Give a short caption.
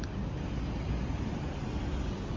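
Busy city street: steady traffic rumble with people talking nearby.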